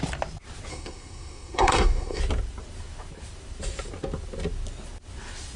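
Handling noises as a steelbook case is slid off a shelf and display pieces are moved: light clicks and taps, with one sharp clack about one and a half seconds in.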